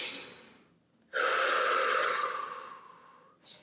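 A woman's deep breath: a short inhale through the nose at the start, then, after a brief pause, a longer and louder exhale through the mouth that fades out over about two seconds.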